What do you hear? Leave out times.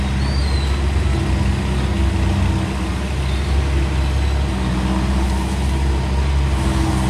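Construction machinery running steadily: a low diesel engine drone, with a few sharp knocks.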